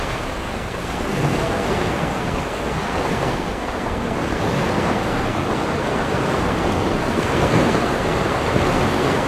復興村, Nangan Township - On the coast
On the coast, Sound of the waves
Zoom H6 +Rode NT4